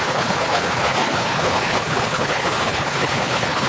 Soundscapes > Nature
Ambiance Old Mill Ribeira dos Caldeirões Loop Stereo 02
Old Mill - Close Recording - Loop Recorded at Ribeira dos Caldeirões, São Miguel. Gear: Sony PCM D100.